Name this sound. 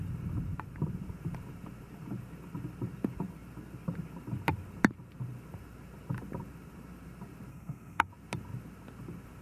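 cooking pot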